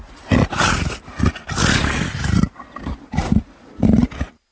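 A leopard calling: a run of short, uneven grunting calls in quick succession, about seven in four and a half seconds, breaking off near the end.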